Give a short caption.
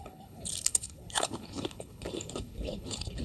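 Two people biting into and chewing Lay's potato chips: a scatter of crisp crunches, fairly quiet.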